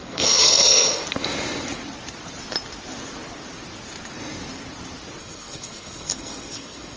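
A short scratchy rasp about half a second in, fading over the next second, then a few faint clicks: a hand pin vise twisting a fine drill bit in a tiny wooden rigging block to open up its hole, too small for the rigging thread.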